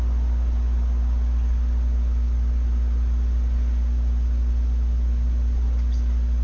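Steady low droning hum with a faint higher tone above it, even and unbroken throughout.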